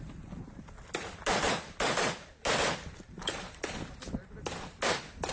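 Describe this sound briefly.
A 9 mm CZ Shadow 2 pistol fired rapidly through an IPSC stage.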